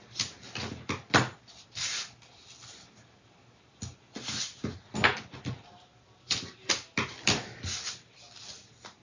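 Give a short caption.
Double-sided foam tape being pulled off its roll and pressed in strips onto black cardstock: a series of short, crackly rips and paper rustles with pauses between them.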